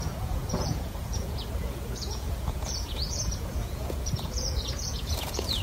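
Small birds chirping: many short, high, quick calls one after another, over a low steady rumble. There is one sharp click about five seconds in.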